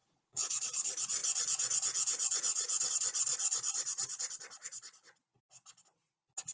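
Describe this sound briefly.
Pen scribbling rapidly back and forth on paper to colour in a drawing.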